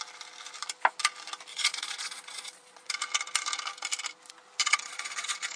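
Ratchet clicking in four short runs of rapid ticks, undoing the Allen bolts that hold a motorcycle windscreen.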